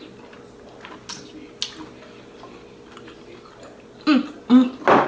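Close-up eating sounds: faint chewing and small wet mouth clicks while lobster tail meat is eaten by hand. Near the end come two short hummed sounds, then one loud, sharp mouth noise.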